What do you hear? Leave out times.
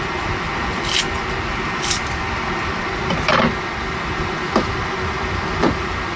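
Kitchen scissors snipping fresh herbs, a string of short sharp clicks at uneven intervals over a steady background hum.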